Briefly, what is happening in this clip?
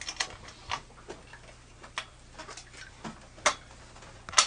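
Scattered, irregular light clicks and knocks of equipment being handled.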